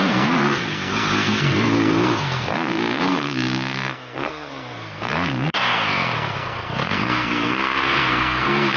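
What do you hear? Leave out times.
Motocross dirt bike engine revving hard and easing off over and over as it is ridden around the track, its pitch rising and falling, with a few brief drops where the throttle shuts.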